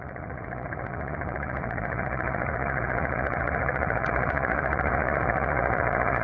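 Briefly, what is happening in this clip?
Steady hum of a quadcopter drone's motors and propellers, with a low drone under a hiss.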